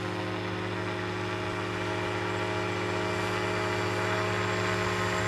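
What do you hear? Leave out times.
Dominator gyroplane's engine and pusher propeller running at high power, growing steadily louder as it comes closer.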